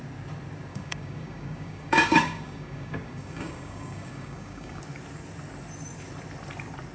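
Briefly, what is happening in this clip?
Wooden spoon stirring fish curry in a metal pan.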